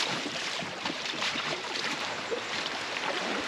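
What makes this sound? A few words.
river water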